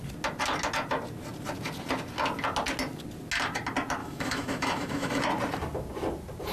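Phillips screwdriver turning screws out of an LG dryer's sheet-metal front panel: an irregular run of small scratches and clicks as the bit grinds in the screw heads, with one sharper click about three and a half seconds in.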